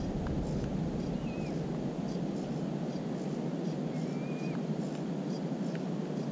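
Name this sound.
ambient noise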